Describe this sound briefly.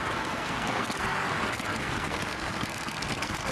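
Steady rushing and crunching noise of a mountain bike moving over a gravel and stone track, with wind buffeting the microphone.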